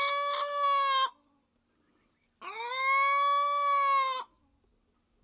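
Welsummer hen screaming: long, loud, drawn-out calls held on one pitch for nearly two seconds each. One call ends about a second in and another comes about two and a half seconds in.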